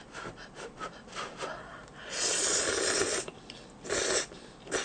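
Instant ramen noodles slurped from chopsticks: faint small clicks at first, then a long slurp a little past two seconds in and two short slurps near the end.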